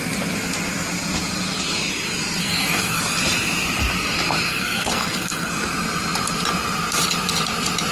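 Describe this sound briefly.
Small 3.5-inch gauge live steam 4-6-0 locomotive hissing steam as it runs.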